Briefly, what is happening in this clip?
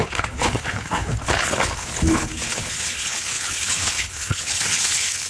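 Packaging being unwrapped and handled.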